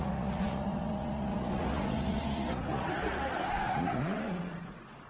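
Sports car engine sound with tyre skidding: a steady engine note over hiss, the pitch wavering about two and a half seconds in, then fading out over the last second.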